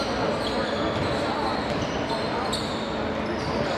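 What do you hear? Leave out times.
Basketball bouncing on a hardwood gym floor among many voices, echoing in a large hall.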